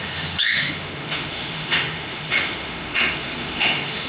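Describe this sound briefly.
Cockatiel chirping.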